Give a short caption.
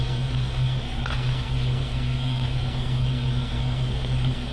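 Thick paper art prints being handled and shuffled in a box, giving a few faint rustles and taps over a steady low hum.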